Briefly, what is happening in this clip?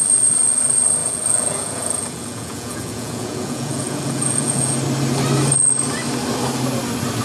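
Metal lathe turning a steel shaft sleeve with a carbide-insert cutting tool: a steady high-pitched whine over a low running hum.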